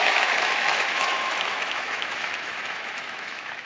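Applause from a large arena audience, dying away gradually.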